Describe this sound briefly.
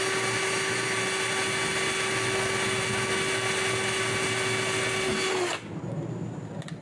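Cordless drill boring a hole in a small piece.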